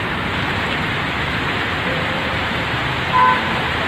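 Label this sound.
rain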